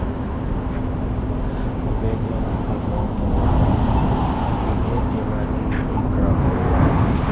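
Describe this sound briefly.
Road traffic at a busy multi-lane intersection: cars driving past with a continuous tyre and engine rumble, and a low steady engine hum that comes and goes.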